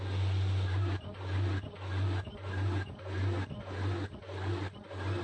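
Zipper slider bag making machine running: a steady hum with a machine cycle repeating about one and a half times a second.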